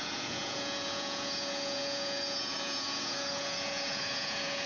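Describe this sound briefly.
CNC router spindle carving a relief pattern into a board, running with a steady whine over the rush of its dust-collection blower.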